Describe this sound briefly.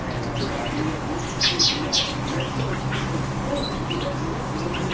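Captive songbirds chirping.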